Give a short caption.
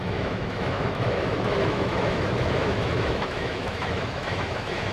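Shay geared steam locomotive No. 6 working steam on a runby.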